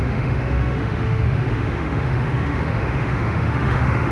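Steady road and engine noise inside a moving car cruising on a highway: a continuous low hum with tyre rumble.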